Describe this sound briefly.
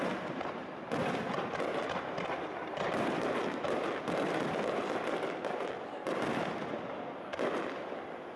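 Aerial firework shells bursting in rapid succession, a dense barrage of bangs following one another with barely a pause.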